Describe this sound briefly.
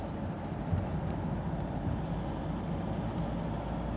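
A car driving at a steady speed, heard from inside the cabin as a steady low hum of engine and road noise.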